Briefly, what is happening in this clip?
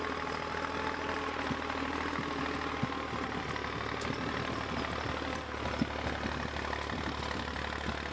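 Farm tractor's diesel engine running steadily while it pulls a log-loaded forestry trailer through snow.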